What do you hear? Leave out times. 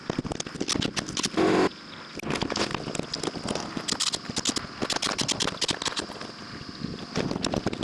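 Boots and plywood sheets knocking and scraping on a plywood roof deck: irregular sharp taps and clatters, some in quick runs.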